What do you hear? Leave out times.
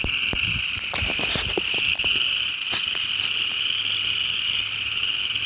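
Distant frog chorus from a pond: a dense, steady, high-pitched trilling din of early-spring breeding calls.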